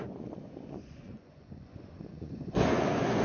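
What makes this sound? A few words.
balloon burner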